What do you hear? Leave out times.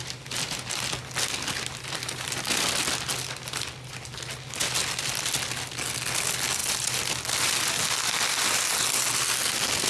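Green Perch kitchen paper crinkling and rustling as a paper-wrapped fish is handled, with irregular crackles throughout.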